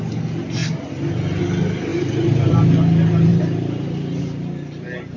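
A motor vehicle's engine passing close by on the street: a low rumble that swells to its loudest about two and a half seconds in and then fades away, over faint background chatter.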